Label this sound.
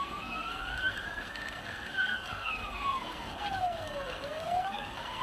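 siren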